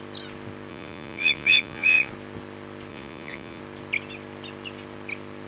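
Young ospreys calling from the nest: a series of short, high chirping calls, three louder ones close together about one and a half seconds in, then fainter scattered ones.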